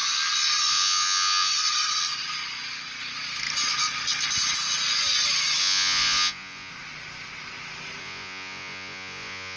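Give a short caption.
Angle grinder cutting steel.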